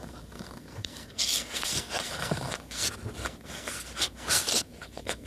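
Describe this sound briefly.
Kitchen knife cutting sausage links on a cutting board: rustling and scraping handling sounds with sharp clicks.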